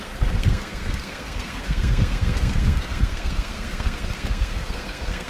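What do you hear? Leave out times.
Small waterfall spilling over rocks into a pond, a steady trickling splash of water.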